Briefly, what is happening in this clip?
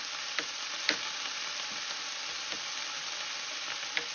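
Vegetables sizzling steadily in a frying pan.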